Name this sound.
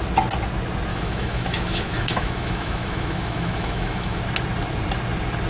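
battery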